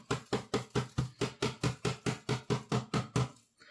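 Rapid, evenly spaced clicking, about six sharp clicks a second, which stops about half a second before the end.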